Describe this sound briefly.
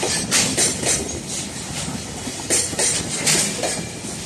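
Container freight train's flat wagons rolling past close by: a steady rumble of steel wheels with clickety-clack over the rail joints, and now and then short high-pitched bursts of wheel noise.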